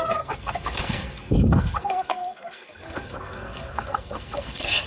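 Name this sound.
rooster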